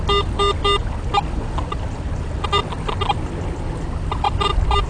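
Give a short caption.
Garrett AT Pro metal detector giving short beeps in quick bursts as its coil is swept over gravelly ground. The tones change between a lower and a higher pitch from one run of beeps to the next.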